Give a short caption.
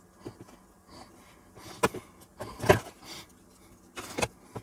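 Handling noise at a workbench: about seven scattered clicks and knocks of side cutters, wire and a bare circuit board being moved and set down on a cutting mat while a trimmed wire is worked into a hole in the board.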